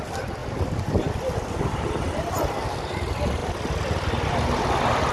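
Busy city street noise: a steady rumble of traffic with voices mixed in.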